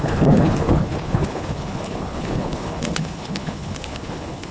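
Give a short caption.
Thunderstorm: steady rain falling.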